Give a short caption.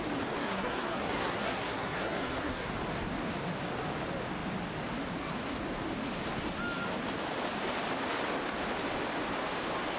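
Rough, choppy inlet water churning and splashing, with gusty wind blowing on the microphone: a steady, loud rushing noise.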